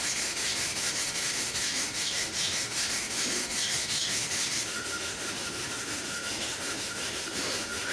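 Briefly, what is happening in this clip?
Hand-sanding a steel knife blade with an abrasive stick in rapid back-and-forth strokes.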